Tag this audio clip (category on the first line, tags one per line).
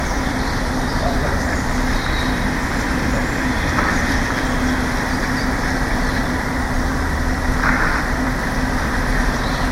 Soundscapes > Nature
Dendrophone
field-recording
modified-soundscape
natural-soundscape
raspberry-pi
sound-installation
soundscape
weather-data